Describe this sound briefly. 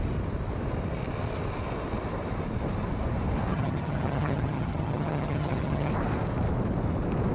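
Steady heavy wind rush on a helmet-mounted camera's microphone, mixed with the rumble of a drift trike's wheels rolling on asphalt as it coasts downhill at speed.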